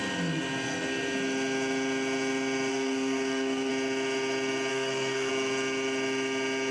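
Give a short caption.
Langmuir MR-1 gantry CNC mill's spindle driving a 3/8-inch two-flute carbide end mill at 8000 RPM through aluminium in an adaptive clearing pass: a steady whine of several tones, its pitch dipping briefly and recovering a few times.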